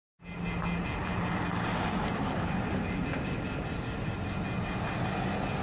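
A steady rumble of a vehicle engine and traffic heard from inside a car, starting about half a second in. Under it runs the faint, steady, high-pitched off-hook warning tone of a telephone left off the hook, with a few light clicks.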